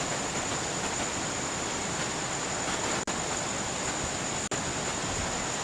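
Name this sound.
ambient noise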